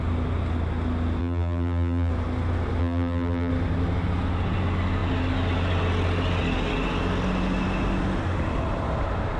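Small engine of an auto-rickshaw (tuk-tuk) running steadily under way, heard from inside the open cab with road and wind noise while it overtakes a truck. The engine note shifts about six and a half seconds in.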